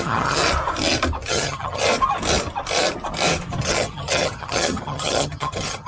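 Heavy fishing leader line rasping as it is hauled in hand over hand, in regular strokes about twice a second.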